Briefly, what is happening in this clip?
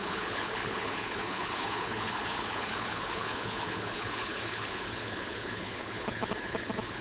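Boeing 747-200 jet engines running with the aircraft on the ground.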